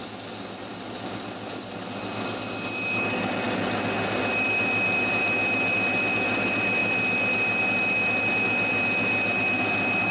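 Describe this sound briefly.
Belt sander switched on and running steadily, sanding a small wooden wheel pressed against the moving belt.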